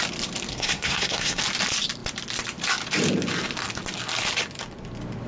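Crinkling of a trading-card pack wrapper being torn and handled, with a few sharp clicks, going quieter near the end.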